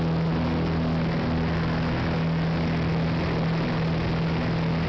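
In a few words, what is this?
aircraft engine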